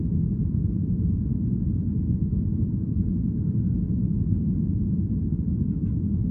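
Steady low rumble of a jet airliner's engines and rushing air, heard from inside the passenger cabin in flight.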